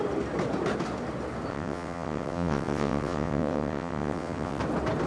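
Riding in an open carriage of a 15-inch gauge miniature railway train: a steady rumble of wheels on the track, with a few irregular clicks over the rail joints.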